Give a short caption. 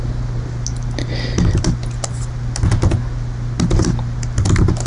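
Typing on a computer keyboard: groups of quick keystrokes separated by short pauses, over a faint steady low hum.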